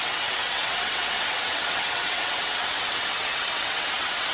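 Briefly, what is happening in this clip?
Workshop power tool running steadily: an even, hissy machine noise with no change in pace.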